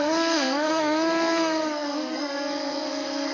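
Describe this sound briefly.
MJX Bugs 6 quadcopter's motors and propellers whining in flight, heard from its onboard camera.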